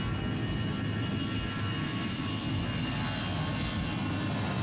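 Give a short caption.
Airbus A320 jet engines.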